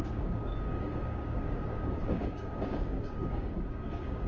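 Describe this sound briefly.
Moka Railway diesel railcar running along the line, heard from inside the car: a steady low rumble of engine and wheels on rail, with scattered faint clicks over the rail joints.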